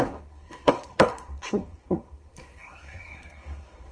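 Knocking on a wood-panelled wall, about six raps in the first two seconds in an uneven pattern, given as a call for a spirit to knock back. A faint, drawn-out, wavering tone follows near the end.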